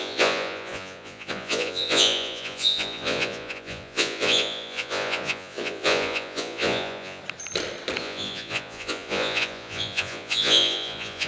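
Squash rally: the ball smacking off rackets, the walls and the floor in quick succession, with court shoes squeaking on the floor in short high chirps between hits.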